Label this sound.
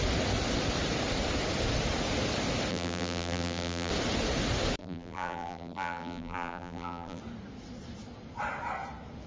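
flood water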